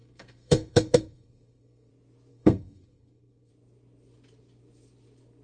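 Silicone spatula knocked sharply against the rim of a stainless steel pot of hot-process soap batter: three quick raps about half a second in and one more a couple of seconds later, each ringing briefly, over a faint steady hum.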